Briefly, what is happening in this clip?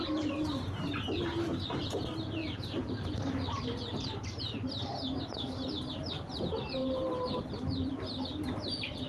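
Chickens clucking, under a continuous chatter of quick, high chirps from small birds.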